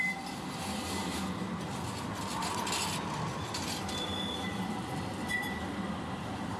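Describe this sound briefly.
A street tram rolls past close by, a swelling rumble with its steel wheels squealing on the rails in short high tones.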